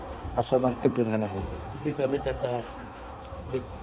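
A steady, high-pitched insect drone runs throughout, with a person's voice talking indistinctly over it in two short stretches, about half a second in and again a little after two seconds.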